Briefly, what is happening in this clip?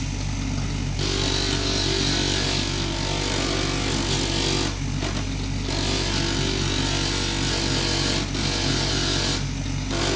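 Bench grinder running with a steady electric-motor hum while a small stone is pressed against its 1200-grit sanding disc, giving a hissing grind that starts and stops again and again as the stone is put to the disc and taken off.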